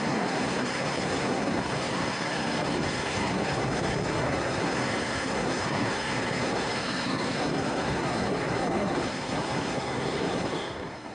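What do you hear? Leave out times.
Carrier jet engines: a rising turbine whine as a jet approaches.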